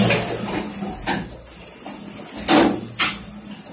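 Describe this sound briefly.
Small Autoprint sheet-fed offset printing press running steadily.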